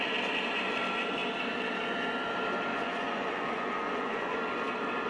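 A model train of diesel locomotives and freight cars rolling past close by: a steady whir of small motors and wheels running on the track.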